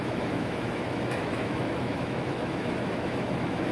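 Steady roar of foundry machinery with a low hum underneath, even in level throughout.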